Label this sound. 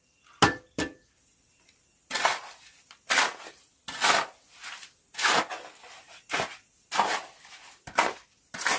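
impacts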